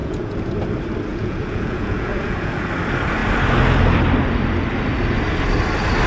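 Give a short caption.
Street traffic heard while moving along a town road: a steady low rumble of road noise.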